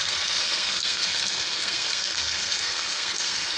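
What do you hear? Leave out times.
Breaded paneer fingers deep-frying in hot oil in a kadai: a steady sizzle full of crackling, with a few louder single pops, easing off slightly as the frying goes on.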